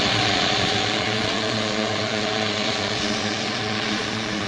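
Valtra S 353 tractor's diesel engine and the Pöttinger Novacat X8 disc mowers running steadily while cutting grass, a constant drone that slowly grows quieter as the rig pulls away.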